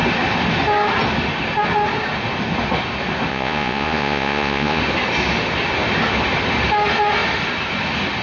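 Passenger train running through a station behind a WDG3A diesel locomotive: a steady rumble and clickety-clack of coach wheels on the rails. The locomotive's horn sounds short toots up ahead: one about half a second in, then a quick pair, and another quick pair near the end.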